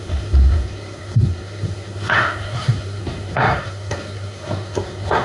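Chef's knife slicing a raw potato thin on a wooden cutting board, each cut ending in a sharp knock of the blade on the board. The knocks come singly with gaps of about a second, then three in quicker succession near the end.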